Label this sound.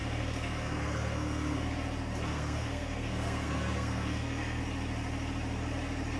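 tractor engine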